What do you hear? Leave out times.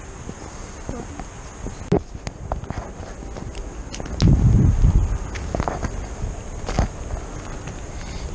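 Footsteps through tall dry grass and brush, with scattered clicks and knocks.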